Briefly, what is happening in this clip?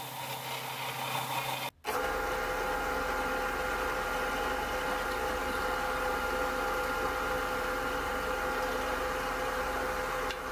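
A 6-by-9-inch belt and disc sander running steadily while a small wooden piece is sanded on its disc.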